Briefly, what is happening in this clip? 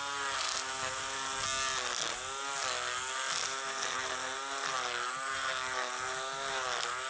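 Ryobi electric string trimmer in edging mode, running and cutting the grass edge along concrete; its motor whine keeps rising and dipping in pitch as the line meets the turf.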